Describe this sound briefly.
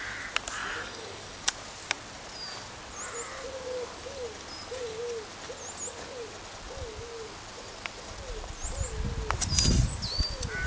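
A dove cooing over and over in a slow, wavering series, with small birds chirping now and then.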